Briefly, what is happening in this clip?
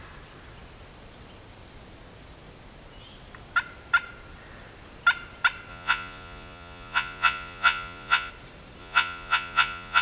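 Wild turkey calling: short, sharp clucks and cutts in irregular runs.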